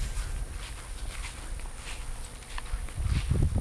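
Footsteps on grass with a continuous low rumble of wind and handling on a handheld camera's microphone, growing stronger near the end.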